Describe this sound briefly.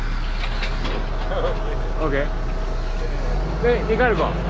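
Hydraulic excavator's diesel engine running steadily, heard from inside the operator's cab.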